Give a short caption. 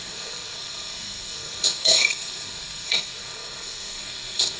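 Metal spoon clinking and scraping against a ceramic bowl while a wet food mixture is scooped out and packed into a rubber Kong toy: a string of separate clinks and taps.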